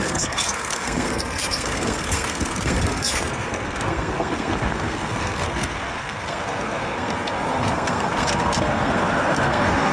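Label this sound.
road traffic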